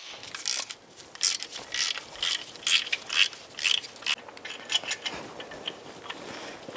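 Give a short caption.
Socket ratchet clicking in quick runs of strokes as the alternator bracket bolts are backed out, with light metallic clinks of loose bolts and tools between the runs.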